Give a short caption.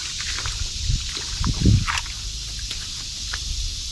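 A hooked fish splashing at the water's surface while wind rumbles steadily on the microphone.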